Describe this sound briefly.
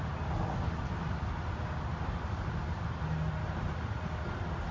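1956 Ford F100's 272 Y-block V8 running steadily at highway cruising speed, with road and tyre noise, heard from inside the cab.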